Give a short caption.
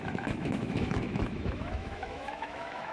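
Fireworks display.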